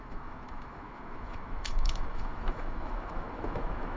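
Plastic wheel arch liner and trim clips being flexed and pulled by hand, a crackling, scraping handling noise with a few sharp clicks, a cluster of them about one and a half seconds in.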